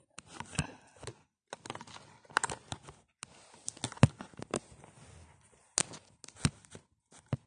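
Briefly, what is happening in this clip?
Crinkling and rustling of a shiny, coated puffer jacket as the wearer moves, in irregular sharp crackles and scrapes.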